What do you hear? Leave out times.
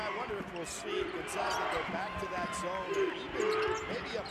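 Live college basketball game sound in a large arena: a basketball bouncing on the hardwood court and many short squeaks from players' shoes over a steady crowd murmur.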